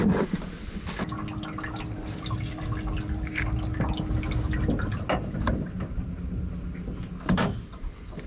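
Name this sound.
water splash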